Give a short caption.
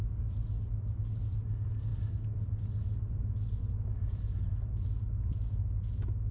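Boat engine running at a steady speed, a continuous low rumble.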